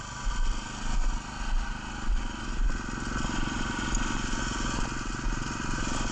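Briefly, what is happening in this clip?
Small gasoline engine of an airless line-striping machine running steadily, with repeated low thumps mixed in.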